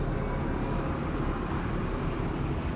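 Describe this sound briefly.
Several short hissy slurps of rice noodles being sucked up from a bowl, over a steady low rumble of road traffic.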